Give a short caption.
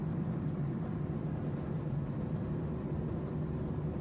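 Steady cabin drone of a Boeing 737-800 airliner in cruise: its CFM56 jet engines and the airflow over the fuselage, heard from a seat beside the engine.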